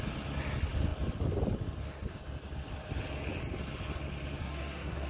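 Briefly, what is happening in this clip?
An engine idling steadily, with a low even hum, mixed with wind.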